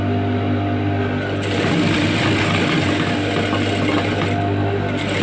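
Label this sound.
sewing machine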